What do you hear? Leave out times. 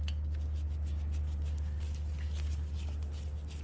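2004 Yamaha V-Star 1100's air-cooled V-twin running at idle with light ticking, while its carburetors are adjusted with a long screwdriver after cleaning.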